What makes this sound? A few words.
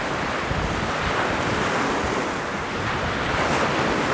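waves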